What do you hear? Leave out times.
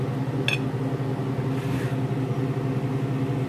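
A knife cutting a frittata on a ceramic plate, with sharp clicks as the blade meets the plate.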